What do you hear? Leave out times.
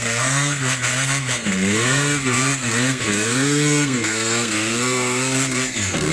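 Trail motorcycle engine revving hard under load as the bike climbs a muddy track.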